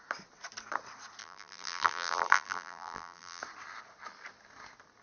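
A page of a picture book being turned by hand: paper rustling and sliding, with a few light taps and clicks, loudest about one and a half seconds in.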